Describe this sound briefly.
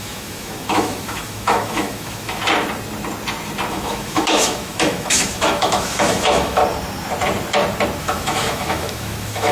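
Irregular clicks, taps and rattles of cable plugs and connectors being handled and pushed into the sockets on the back panel of a laser welding machine.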